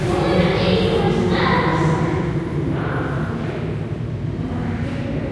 AMBPubl people walking up and down an echoey spiral staircase TK SASSMKH8020
Quite a few people walking up the 164 spiral steps of the Astoria Column as I walk down. It is quite narrow, crowded, and dizzying.
Microphones: Sennheiser MKH 8020 in SASS
Recorder: Zaxcom Maxx
ambience, crowd, echo, field-recording, people, reverb, spooky, talking, voices